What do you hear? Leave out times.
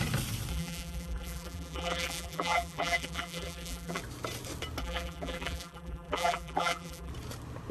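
A wooden spoon scrapes potato hash out of a hot frying pan onto a plate while the potatoes are still sizzling.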